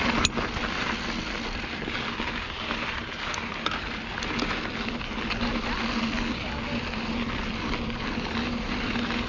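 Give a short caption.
Mountain bike rolling down a dirt trail, its rear hub (cassette) buzzing steadily as it freewheels, over tyre and wind noise.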